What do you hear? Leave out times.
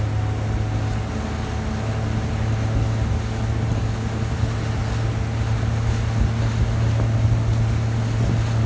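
Towing motorboat's engine running steadily at speed, a constant low drone, with wind on the microphone and the churn of the boat's wake.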